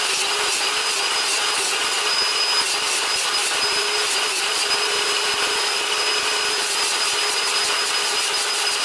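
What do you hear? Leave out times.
DeWalt table saw running with a steady motor whine as a mahogany piece is cut against a stop block.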